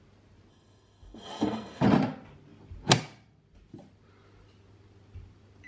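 COSORI Turbo Blaze air fryer's basket drawer slid in along its runners and shut with one sharp click, then a short single beep from its touch control panel about five and a half seconds in.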